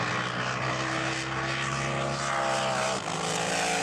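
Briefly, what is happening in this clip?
Displacement-class race boat engines running at high revs, their pitch sliding up and down as the boats pass.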